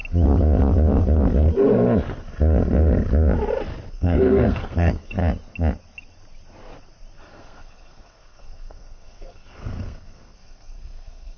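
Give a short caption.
Hippos calling.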